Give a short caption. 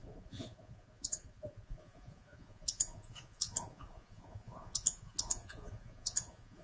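Computer mouse clicking at irregular intervals, faint and sharp.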